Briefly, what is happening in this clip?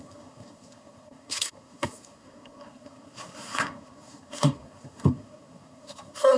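Steel bench scraper pressed down through a log of handmade soap in a bamboo cutting box.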